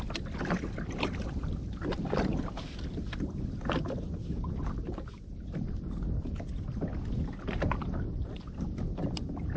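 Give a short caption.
Steady low rumble of wind and water around a small craft drifting on open sea, with scattered clicks and knocks from fishing tackle being handled: unhooking a small fish and rebaiting.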